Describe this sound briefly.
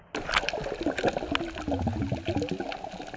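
Water recorded underwater.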